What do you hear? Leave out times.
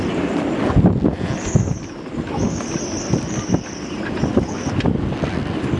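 Strong gusty storm wind buffeting the microphone, with irregular knocks and a thin high whistle that comes and goes.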